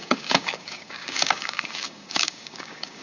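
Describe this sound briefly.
Thin ice of a frozen puddle cracking and crunching underfoot.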